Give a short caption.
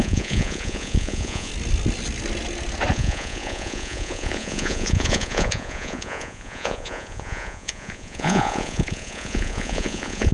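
Cross-country hardtail mountain bike ridden over rocky, loose singletrack: a steady rumble of tyres on dirt and stone, with irregular knocks and rattles from the bike as it jolts over rocks.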